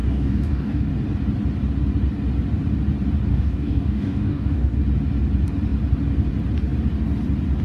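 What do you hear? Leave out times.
Steady low rumble inside a moving passenger train car as it rolls along the track.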